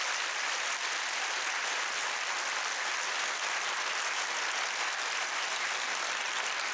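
Audience applauding: dense, steady clapping.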